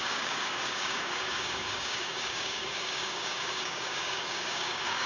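Bideli 2 kg propane-fired drum coffee roaster running loud and steady with a charge of beans turning in the drum before first crack, its gas burner and air fan going, with a faint steady hum underneath.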